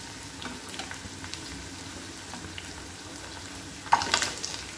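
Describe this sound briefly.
Batter-coated boiled egg pieces deep-frying in hot oil in a non-stick pan, a steady sizzle.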